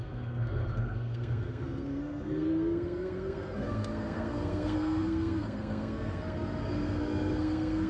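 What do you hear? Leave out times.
McLaren P1's twin-turbocharged V8 heard from inside the cabin at speed on track, revving up and falling back again and again as the car accelerates and brakes, the engine note climbing in pitch several times.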